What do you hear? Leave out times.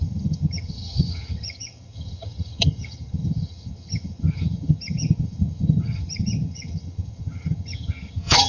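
Lesser whistling ducks giving repeated short, high whistles.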